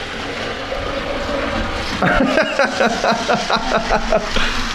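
A young child laughing: a quick run of about a dozen short "ha"s, starting about two seconds in and lasting about two seconds.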